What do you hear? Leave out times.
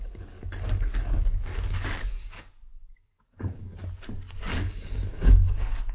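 Round knife slicing through leather, trimming the excess lining from around a sheath piece: repeated scraping cuts with dull knocks against the bench.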